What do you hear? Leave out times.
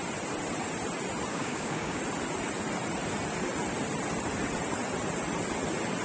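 Floodwater rushing and churning down steps and along a channel: a steady, loud rush of water.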